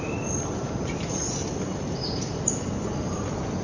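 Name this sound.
animal calls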